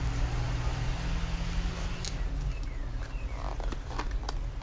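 Air-conditioning unit running with a steady low hum, one layer of it dropping out about two and a half seconds in. A few light clicks and rustles in the second half, from a knife being taken out of its packaging and handled.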